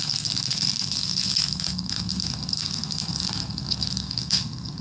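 Bundle of dry spaghetti burning in an open flame, hissing and crackling with many small snaps. One sharper click comes about four and a half seconds in, and after it the sound goes quieter.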